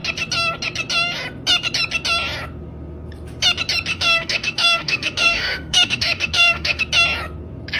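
A cockatiel chirping in rapid runs of short notes: two bursts of about three seconds each, a pause of about a second between them, and a brief bit more near the end.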